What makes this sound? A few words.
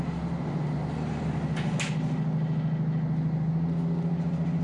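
diesel train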